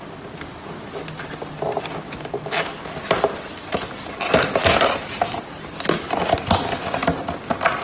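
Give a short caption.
Bottles and a cardboard champagne gift box being handled on a kitchen counter: scattered light knocks and clicks.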